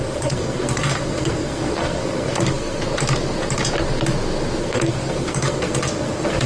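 Irregular clicks of a computer mouse and keyboard, about two a second, over a faint steady background hiss.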